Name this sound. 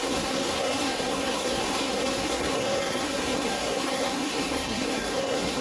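waterfall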